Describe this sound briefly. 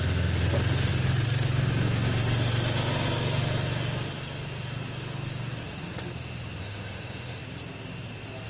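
Crickets trilling steadily in a fast pulsing train.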